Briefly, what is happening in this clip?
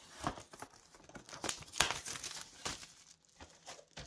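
Crinkling and tearing of the packaging of a Pokémon Silvally collection box as it is pulled open, in irregular rustles, rips and clicks.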